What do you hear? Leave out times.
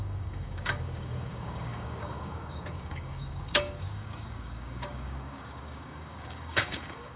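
Scattered metallic clicks, clinks and rattles from hand work on a brake caliper as new brake pads are fitted.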